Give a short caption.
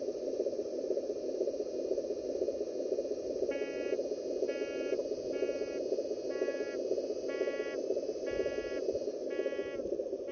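Steady simulated diesel truck engine drone from an RC dump truck's sound system.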